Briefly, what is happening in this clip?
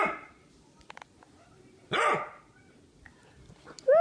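Small dogs barking in play.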